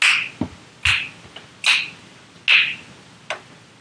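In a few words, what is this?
finger snap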